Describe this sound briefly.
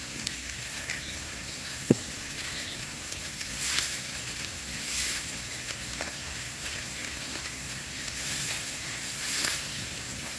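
Rain falling in a steady hiss of drops that swells now and then.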